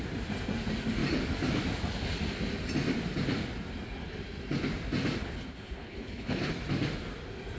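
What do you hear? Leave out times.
Freight cars carrying trash containers rolling past at speed, their wheels clacking in repeating surges over the rail joints.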